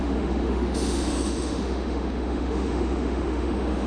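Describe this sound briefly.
Steady running noise of a fibre-cement corrugated roofing sheet production line.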